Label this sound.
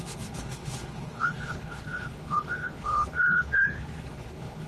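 whistling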